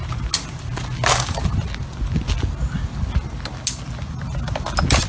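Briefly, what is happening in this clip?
Scattered sharp clinks and knocks, about half a dozen spread irregularly, as a tree surgeon handles his climbing harness and gear and starts up the trunk, with a low steady hum underneath.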